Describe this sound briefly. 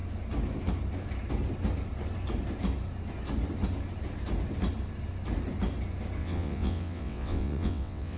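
Automatic wire-mesh welding machine running: a steady low hum under a rapid, repeated clatter from its welding heads and wire feed as it spot-welds the cross wires.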